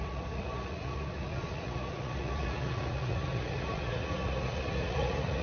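Washington Metro 3000-series train approaching through the tunnel: a low rumble that grows steadily louder, with a whine starting to sound near the end as it nears the platform.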